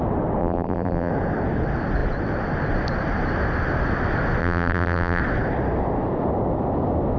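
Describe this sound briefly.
Water rushing past a board-mounted action camera as a surfboard rides a wave through whitewater, with wind on the microphone.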